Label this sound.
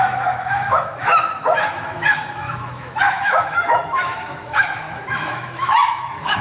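dog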